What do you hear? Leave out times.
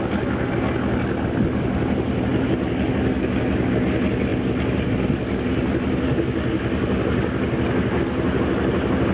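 A Stearman PT-27 Kaydet's seven-cylinder Continental radial engine running steadily at low power on the ground, propeller turning. The note dips briefly a few times.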